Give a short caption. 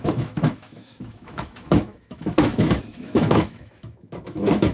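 Small steel biometric gun safe being pressed and struck on its lid, giving rapid repeated thumps and rattles.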